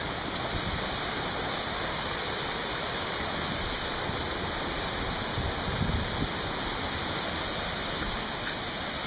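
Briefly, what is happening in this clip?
Rushing white water of a waterfall cascading over boulders.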